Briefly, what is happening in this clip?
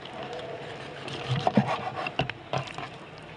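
A wooden spoon stirring and scraping sauce in a metal bowl.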